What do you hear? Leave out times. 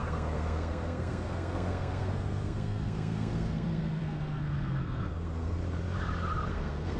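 Onboard sound of a VT250 racing kart's engine at speed. The engine note climbs as the kart accelerates and drops back as it slows for corners, several times over.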